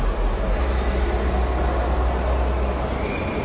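Busy exhibition hall background noise: a steady deep rumble under a mix of indistinct distant sounds, easing slightly near the end.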